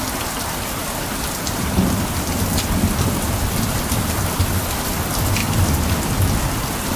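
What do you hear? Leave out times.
Steady, heavy rain pattering on surfaces, with a low rumble underneath that swells and fades several times.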